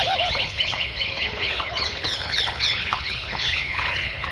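Many small birds chirping and twittering, with a quick run of four low clucking notes right at the start.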